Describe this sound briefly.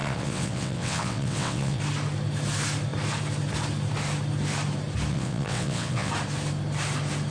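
Hands rolling yeast dough into ropes on a floured countertop: soft, repeated rubbing strokes over a steady low hum.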